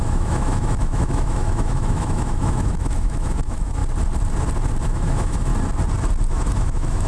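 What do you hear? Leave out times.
Lotus Elise S1's Rover K-series four-cylinder engine running at a steady cruise, mixed with tyre and road noise, heard from inside the small cabin.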